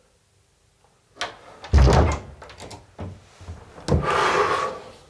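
A wooden door is shut with a loud heavy thud just after a sharp click. A few lighter clicks and knocks follow, then a longer rustling noise.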